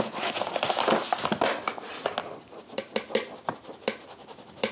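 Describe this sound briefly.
Kitchen handling sounds while preparing bread: rapid clicking, tapping and rustling in two busy bursts.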